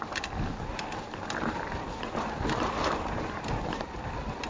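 Mountain bike rolling over a rough dirt and stone trail: tyre noise on the ground, with frequent rattles, clicks and knocks from the bike over the bumps.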